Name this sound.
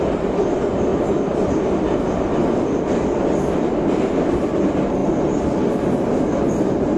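subway train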